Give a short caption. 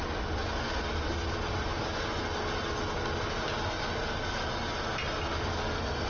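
Wood fire burning in the open firebox of a cast-iron wood-burning stove: a steady rushing sound with a few faint crackles.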